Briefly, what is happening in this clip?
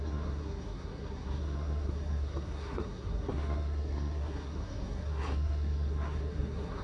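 A hand stirring a grainy feed mix of rice and sawdust in a plastic basin, a rustling scrape with scattered light clicks of grains.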